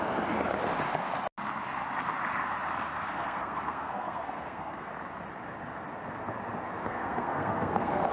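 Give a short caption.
Mid-engine Chevrolet Corvette prototype accelerating hard, its engine note climbing in pitch several times over a steady rush of tyre and wind noise.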